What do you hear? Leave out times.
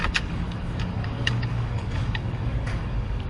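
Scattered sharp metal clinks of a spanner, bolts and a steel bash plate being fitted under a Suzuki DR650 motorcycle, in two clusters, over a steady low rumble.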